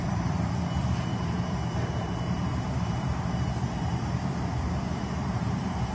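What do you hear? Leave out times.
MTM1080 metalized film laminating machine running: steady machine noise with a constant low hum and a thin high whine.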